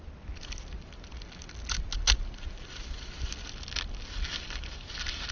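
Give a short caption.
Crinkling plastic of ice-cube bags being handled and twisted, with ice cubes cracking and clattering as they are pushed out into a plastic bucket.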